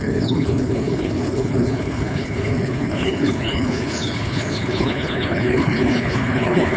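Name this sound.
jet airliner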